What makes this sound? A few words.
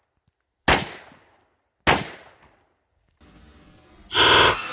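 rifle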